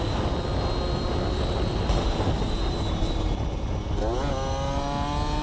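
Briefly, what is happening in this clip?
Aprilia RS4 50's two-stroke single-cylinder engine through a Gianelli carbon exhaust, revving hard on the move: its note climbs steadily in pitch and drops back sharply several times as the rider shifts or rolls off. Heavy wind noise on the microphone runs under it.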